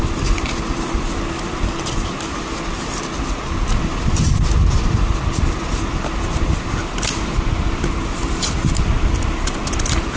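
A paper instruction leaflet and cardboard packaging handled close to the microphone: scattered rustles and small clicks, with a dull bump about four and a half seconds in, over a faint steady hum.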